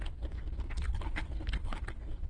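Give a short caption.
Close-miked chewing and biting with crunches and wet mouth clicks, in irregular runs, over a steady low hum.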